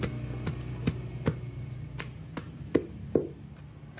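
Wooden pestle pounding chunks of raw fruit and sambal in a large wooden mortar (lesung). It makes a steady run of dull knocks, about two to three a second, with two louder strokes near the end.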